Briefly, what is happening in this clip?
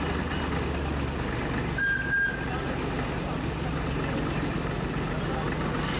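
Small narrow-gauge diesel locomotive engine idling steadily with a low, even chugging pulse, with people talking in the background.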